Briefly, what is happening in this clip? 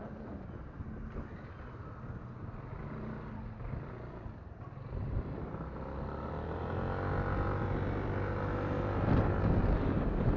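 Yamaha motor scooter engine idling with a few clicks.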